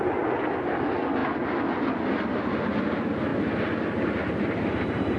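Two Honda Africa Twin XRV750 motorcycles, 750 cc V-twins, riding up and passing close by, their engines running steadily.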